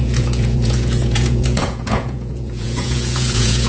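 Crinkling of a plastic bag of salt being handled, a quick run of small clicks, then a hiss from about three seconds in as salt starts pouring into a dry wok. A steady low hum runs underneath.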